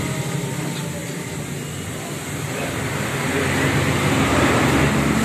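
A motor vehicle passing by: a running engine with road noise that swells to its loudest about four and a half seconds in and then begins to fade.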